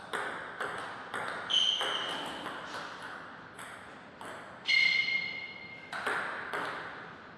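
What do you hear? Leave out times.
Table tennis rallies.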